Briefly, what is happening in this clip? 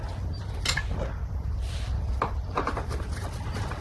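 Hands working at a car's plastic wheel-arch liner and its Torx screws: irregular faint clicks, taps and scrapes of plastic, with a few sharper knocks, over a low steady background rumble.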